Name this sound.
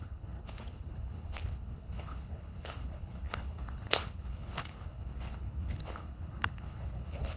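footsteps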